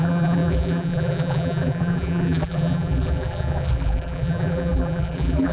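An engine running steadily with a low hum, its pitch shifting slightly and dropping away briefly about three and a half seconds in.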